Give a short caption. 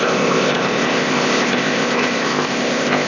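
Small portable gasoline generator running at a steady speed under a load of about 485 watts, its engine note holding one even pitch.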